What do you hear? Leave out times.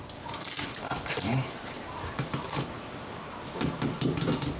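Irregular light clicks and knocks of plastic and metal LCD panel parts being handled and set against each other during reassembly.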